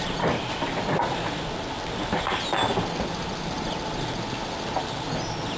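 Outdoor ambience with a few short knocks and clicks, the loudest a quick cluster about two and a half seconds in, and a faint high chirp or two.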